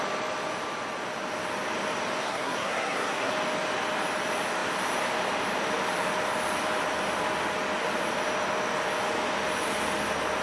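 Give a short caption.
Jet airliner engines running.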